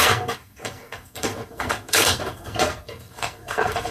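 Objects handled on a tabletop: two sharp clacks, one just after the start and one about two seconds in, with lighter clicks and rustling between.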